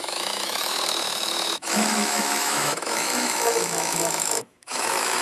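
Milwaukee M18 cordless driver with a socket running bolts down to snug the fender and hood-hinge bolts. The motor runs three times: about two seconds, then about three, then a short burst, with brief stops between.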